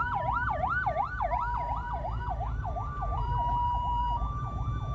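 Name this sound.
ambulance siren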